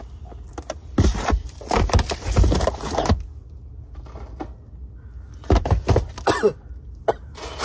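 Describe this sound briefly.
Plastic-wrapped food containers set down one after another on the floor of a car's cargo area: a dozen or so thunks and knocks, with plastic wrap crinkling.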